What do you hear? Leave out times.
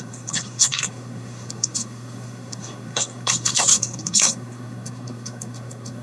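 Small folded-paper 3D origami pieces being picked up and pushed into the pockets of a paper model: faint, scattered paper clicks and scrapes in a few quick clusters, over a low steady hum.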